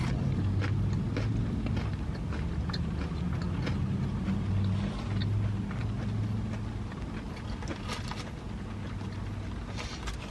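Chewing a crunchy breaded fried pickle: scattered crisp crunches and mouth sounds over a steady low hum from the car.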